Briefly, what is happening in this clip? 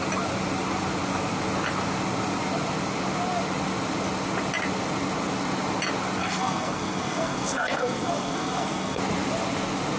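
Steel lug wrench clinking against the wheel nuts as they are loosened, with scattered sharp metallic clicks.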